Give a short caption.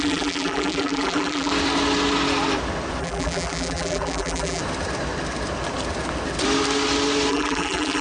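Union Pacific Big Boy 4014's steam whistle sounding a chord of several notes.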